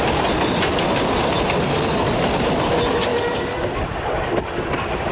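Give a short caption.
Narrow-gauge steam train running with steady rolling and running noise.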